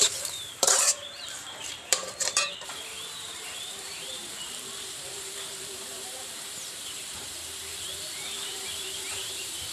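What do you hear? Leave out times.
Chicken pieces frying in a hot wok of spiced oil.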